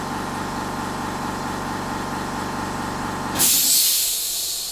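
Steady electrical machine hum from bench equipment that cuts off suddenly about three and a half seconds in. A high hiss of air takes over and fades away.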